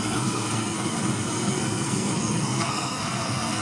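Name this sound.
gas torch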